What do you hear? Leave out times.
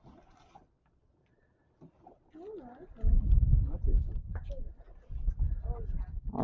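People lifting and unfolding a folding rooftop tent: scattered clicks and knocks of handling.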